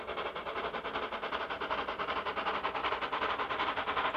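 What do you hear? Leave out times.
GWR 2800-class 2-8-0 steam locomotive No. 2807 working uphill towards the listener, its exhaust growing louder.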